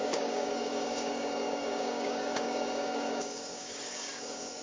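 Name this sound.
hum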